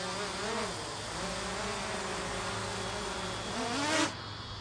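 DJI Mavic Air 2 quadcopter with Master Airscrew Stealth noise-reduction propellers hovering close by: a buzzing hum of several pitches that shift up and down. About four seconds in the pitch rises, then the motors cut off suddenly as the drone is caught by hand.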